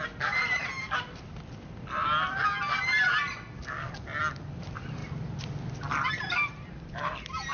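A flock of white domestic geese honking repeatedly in short bouts of overlapping calls, agitated at people coming near.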